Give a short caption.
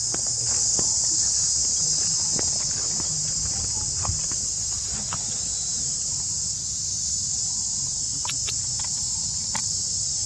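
A steady, high-pitched insect chorus drones without a break, with faint scattered clicks and rustles of small movements on dry ground.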